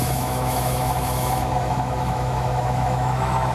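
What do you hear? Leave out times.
Renault Premium 370 truck's diesel engine running steadily under way, heard from inside the cab.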